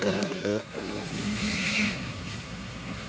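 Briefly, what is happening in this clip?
Dirt bike engine revving on and off the throttle.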